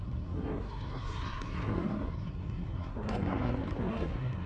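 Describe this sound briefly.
A motorcycle engine running while riding, heard from the rider's seat, with heavy wind buffeting on the microphone.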